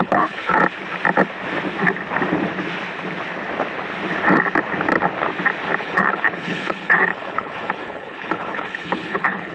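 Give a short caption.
Water rushing and splashing against a windsurf board as it sails over choppy sea, with irregular sudden louder slaps of chop against the hull over a steady wash of spray.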